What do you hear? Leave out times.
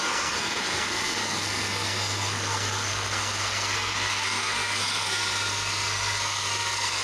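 Small handheld hair dryer running continuously: a steady rush of air over a constant low motor hum, the tone of the rush shifting slightly a few times.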